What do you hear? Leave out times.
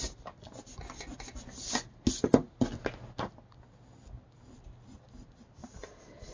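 Pencil sketching on watercolour paper: a run of short, light scratchy strokes.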